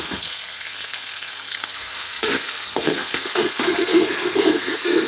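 Sliced onions sizzling in hot mustard oil in a wok. From about halfway through, a metal slotted spatula stirs them and scrapes against the pan again and again.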